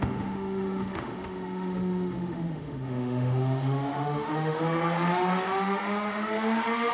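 2014 Suzuki GSX-R 750 inline-four with a cat-delete M4 slip-on exhaust, running on a dyno: a few sharp cracks in the first second, a dip in pitch, then a steady pull with the engine note climbing for about four seconds. Near the end the throttle shuts, and the harsh top of the sound drops away while the wheel spins on.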